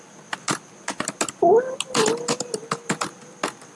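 Computer keyboard being typed on: faint, quick, irregular key clicks as a word is typed out.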